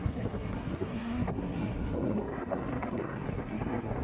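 Wind rumbling and buffeting on the microphone, loud and steady, with a faint steady hum that stops about one and a half seconds in.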